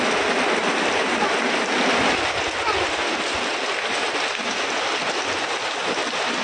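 Steady rain falling on a concrete yard and roof, an even hiss that holds level throughout, with water running off the roof edge.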